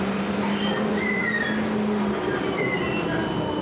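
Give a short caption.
Electric street tram running on its rails, heard from aboard.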